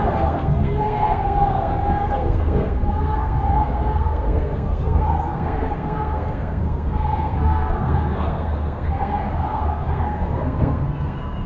Szewska, Kraków, Poland - (331) Manifa
Recording of passing Manifa on International Women's Day.
Recorded with Soundman OKM on... iPhone (with some zoom adapter I guess...)
województwo małopolskie, Polska, March 2018